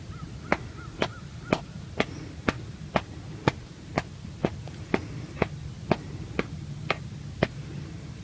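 A run of about fifteen sharp clicks, evenly spaced at about two a second, starting about a second in and stopping near the end, over a faint steady background.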